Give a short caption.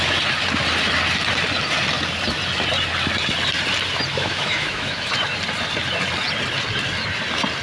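A herd of pigs rooting and chewing through plastic-strewn garbage: a dense, steady crackle and rustle of litter with scattered sharp clicks, over a steady low rumble.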